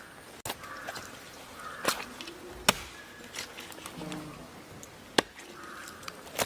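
A curved chopping knife hacking through duck bone and meat into a wooden chopping block: about five sharp chops at irregular intervals, with softer knocks between.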